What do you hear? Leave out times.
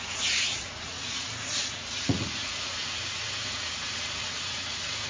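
A steady hiss under repeated short, sharp rubbing strokes in quick groups of two to five, as a fur coat is handled and rubbed by hand.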